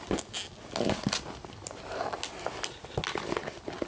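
Nerf blaster packaging being pulled at, crinkling and tearing in irregular crackles and clicks, with one sharper snap about a third of a second in.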